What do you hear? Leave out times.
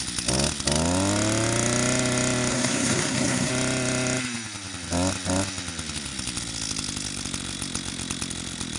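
Echo SRM-230 string trimmer's two-stroke engine being started after a carburetor rebuild.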